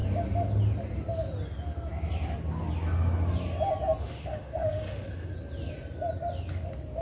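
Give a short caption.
Dawn chorus of several birds: many short, quick, falling chirps and lower choppy calls throughout, over a low rumble and a faint steady high tone.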